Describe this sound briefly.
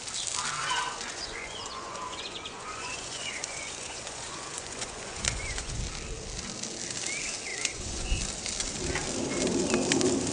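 Small songbirds chirping again and again in the background of an outdoor yard.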